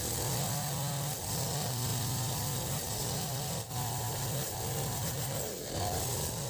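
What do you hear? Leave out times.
Petrol chainsaw at high revs ripping lengthwise through a squared timber to cut boards.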